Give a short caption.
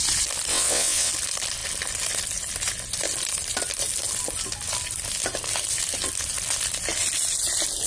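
Peeled hard-boiled duck eggs, coated in turmeric and salt, frying in hot oil in an iron karahi.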